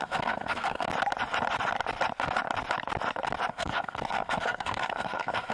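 A runner's footfalls on a concrete road picked up by a body-worn camera, with rustling and wind noise: a dense, irregular patter of clicks and knocks over a steady hiss.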